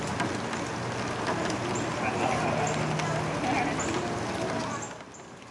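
Indistinct chatter of people over a steady outdoor background, with scattered clicks and a few short high-pitched chirps. The background drops to a much quieter level about four and a half seconds in.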